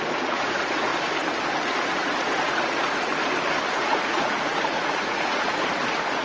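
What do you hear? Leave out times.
Small mountain stream running shallow over stones and through little cascades, a steady rushing babble with no change throughout.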